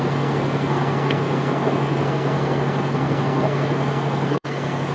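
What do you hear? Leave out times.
Diesel engine of a parked fire engine running steadily as a constant drone.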